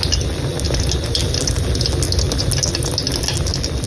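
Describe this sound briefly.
Egg omelette frying in oil in a pan: a steady sizzle with scattered small crackles and pops.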